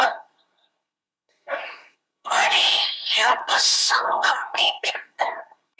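A woman speaking into a microphone, in a language other than English, with a pause of about a second shortly after the start.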